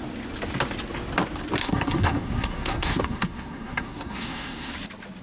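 Scattered knocks and clicks of hands handling plastic water hoses and fittings in a boat's bilge under lifted floorboards, with a brief hiss near the end.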